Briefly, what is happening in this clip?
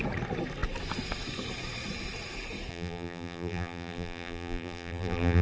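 Scuba diver breathing through a regulator underwater: a short hiss on each inhale.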